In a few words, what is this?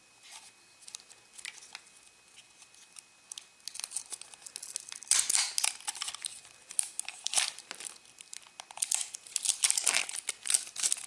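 plastic wrapper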